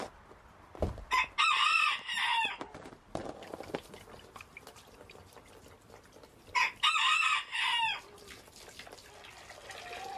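A rooster crowing twice, each crow a loud call of about a second and a half, with hens clucking softly near the end. A couple of thumps come near the start.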